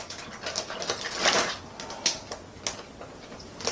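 A gallon Ziploc plastic bag crinkling and rustling in irregular small clicks as sliced beef in teriyaki marinade is tipped into it from a bowl, with a louder rustle about one and a half seconds in.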